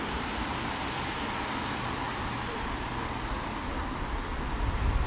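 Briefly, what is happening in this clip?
City street traffic noise: a steady wash of passing cars.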